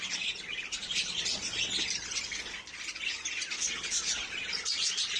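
A flock of budgerigars chirping and chattering, with many short high calls overlapping throughout.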